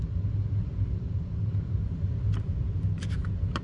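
Room heater running with a steady low rumble. Several short crisp rustles from the glossy pages of a booklet being handled and turned come in the second half.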